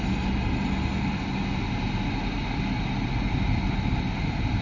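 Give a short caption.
Adelaide 3000/3100-class diesel railcar drawing into the platform.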